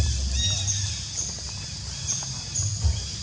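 Newborn baby monkey crying in short, high, arched squeaks, several in a row, with a low rumble underneath.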